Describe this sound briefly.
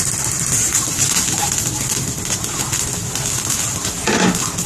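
Meat cooking in sauce in a metal pan on a gas stove, with a steady high sizzle. A wooden spoon stirring the pieces knocks and scrapes against the pan at irregular moments.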